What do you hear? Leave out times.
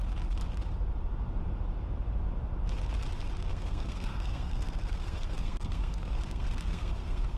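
Rain pattering steadily on the windshield and roof of a moving 2010 Toyota Camry, heard from inside the cabin over a low rumble of tyres on the wet highway.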